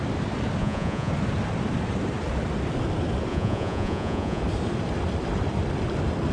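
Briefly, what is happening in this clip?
Loud, steady rush of a mountain stream in spate, running high after a typhoon.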